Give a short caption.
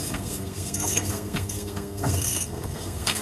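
Fishing reel being cranked to bring up a hooked fish, a light mechanical whirring broken by a few sharp clicks and knocks, over a steady low hum.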